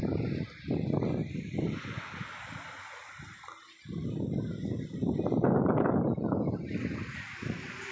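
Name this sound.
sea waves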